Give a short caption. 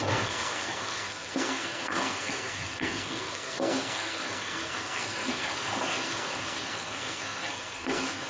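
Chickpea masala frying in oil in a steel karahi, sizzling steadily while a wooden spoon stirs and scrapes through it.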